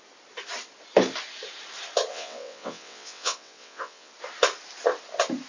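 Hands rubbing and patting a freshly shaved, smooth bald scalp: skin on skin, close up. It starts about half a second in as a run of short, irregular rubs and taps.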